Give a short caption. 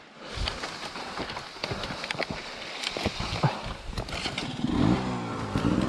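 Dry branches and leaf litter crackling and snapping as someone scrambles through brush.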